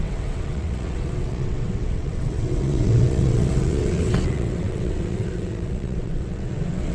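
Steady low background rumble, with a single sharp click about four seconds in.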